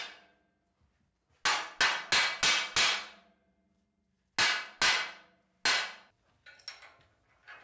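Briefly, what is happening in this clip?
Hammer blows struck through a wooden block against the side of a steel welding table, in three quick runs of ringing knocks. The last stretch holds quieter metal clinks and ticks from a wrench working bolts inside the table frame.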